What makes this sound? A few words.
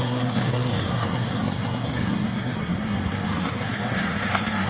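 freight train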